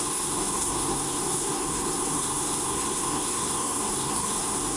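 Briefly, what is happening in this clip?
TESTEX TU380 salt spray tester running.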